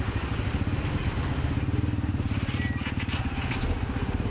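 Motorcycle engine running steadily at low speed in slow traffic: a low, pulsing rumble.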